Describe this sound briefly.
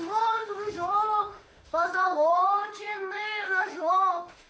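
A child singing solo in long drawn-out notes, in two phrases with a short break a little before the midpoint.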